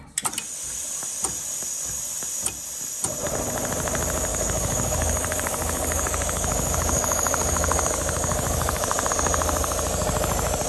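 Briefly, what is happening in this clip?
CNC upholstery sewing machine stitching a quilted hexagon pattern into seat material: a fast, even needle rhythm over a low hum and a steady high hiss.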